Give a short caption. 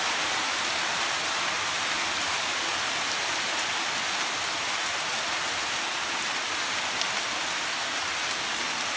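Heavy rain falling steadily on a courtyard and on the leaves of garden trees, an even hiss.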